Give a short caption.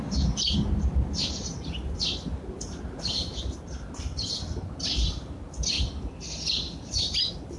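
Eurasian tree sparrows chirping.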